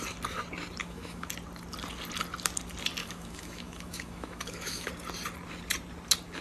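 Close-up chewing of a mouthful of rice and goat meat, with scattered soft wet clicks over a faint steady hum.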